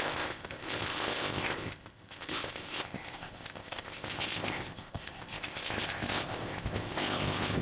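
Wrapping paper being crinkled and rustled by hand as a gift box is unwrapped. The sound comes in several loud surges, the longest near the end, with quieter paper handling between.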